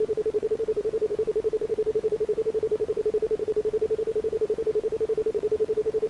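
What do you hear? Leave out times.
Isochronic tone: a single pure tone of about 432 Hz, pulsed on and off rapidly and evenly, with no other sound behind it.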